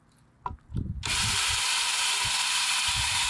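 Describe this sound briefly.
Cordless drill spinning a countersink bit into the M8 barrel-nut hole in a carbon-fibre foil mast.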